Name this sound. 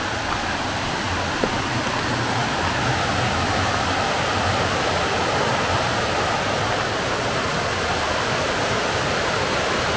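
waterfall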